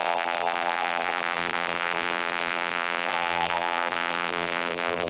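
Audience applauding, gradually dying down.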